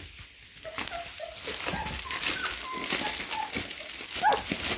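Young puppies giving several short, high whimpers and squeaks, the loudest near the end, over the crinkling and clicking of bubble wrap under their paws.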